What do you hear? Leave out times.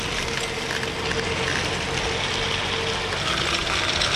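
Off-road electric skateboard rolling over rough road with a wagon in tow.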